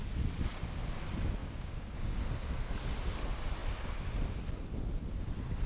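Wind buffeting the microphone with a loud, uneven low rumble, over the steady wash of sea waves on a beach.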